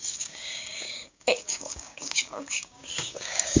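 A soft whisper lasting about a second, then scattered light taps and rustles of cardboard booster boxes being handled.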